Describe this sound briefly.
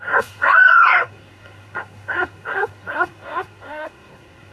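Three-day-old newborn puppy squeaking and whimpering in quick runs of short high calls, broken by a few louder drawn-out cries.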